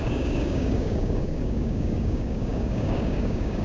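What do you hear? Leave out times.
Wind rumbling loudly and steadily on the microphone of a camera carried by a skier moving downhill.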